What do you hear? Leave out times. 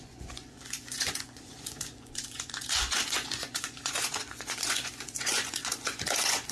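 Baseball trading cards being handled and flipped through, with crinkly rustling and short scrapes.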